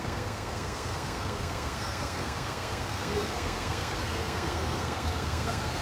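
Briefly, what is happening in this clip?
Steady rushing background noise with a low hum underneath, with no distinct event standing out.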